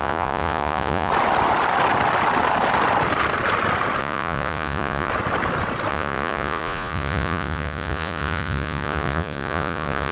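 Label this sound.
motorcycle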